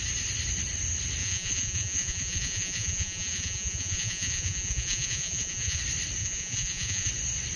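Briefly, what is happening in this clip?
A steady, high-pitched chorus of night insects such as crickets, trilling without a break.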